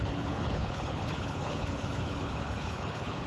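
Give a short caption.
Large Caterpillar 395 hydraulic excavator's diesel engine working under load, with a steady low rumble.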